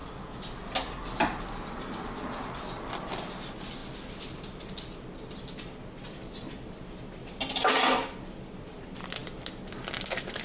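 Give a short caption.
Clear plastic bag and meat wrapping crinkling and rustling in irregular bursts while raw ground beef is handled.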